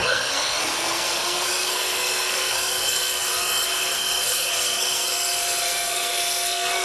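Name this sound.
chop saw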